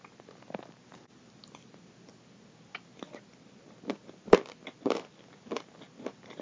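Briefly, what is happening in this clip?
Close-miked chewing of Mont Blanc roll cake with a nut topping: a steady run of wet mouth clicks and soft crunches.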